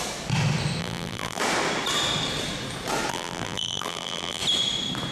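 Badminton rally: rackets striking the shuttlecock, sharp hits roughly once a second, echoing in a large gym, with short sneaker squeaks on the wooden floor between them.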